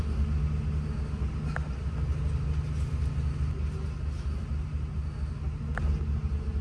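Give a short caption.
Diesel engine of a CFM D1M diesel multiple unit running, heard from inside the passenger car as a steady low hum and rumble.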